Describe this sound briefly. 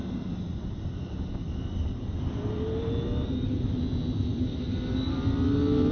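Kawasaki ZX-25R's 250 cc inline-four engine heard from the saddle while riding, its pitch rising several times under acceleration and dropping back as the bike slows for bends. Heavy wind noise runs underneath.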